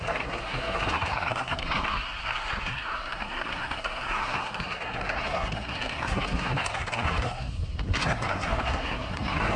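Mountain bike riding down a rocky dirt singletrack: tyres running over dirt and stones, with wind rushing on the microphone. The noise dips briefly a little before seven and a half seconds in.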